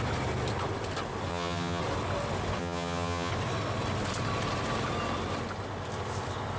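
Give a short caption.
Semi-truck's diesel engine running with road noise, heard inside the cab while driving, with a few short rattles or knocks.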